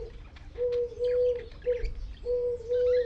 Botanischer Garten, Philosophenweg, Oldenburg - roosters, pidgeons, a water pump
Oldenburg, botanical garden, a place in the shadow behind the bird house, between a aquarium with an Axolotl and the birdhouse. Two roosters communicating.
(Sony PCM D50, Primo EM172)
Oldenburg, Germany